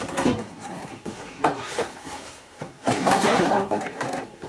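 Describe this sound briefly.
Kia Carens's plastic rear bumper cover being pulled, prodded and twisted loose from its clips by hand.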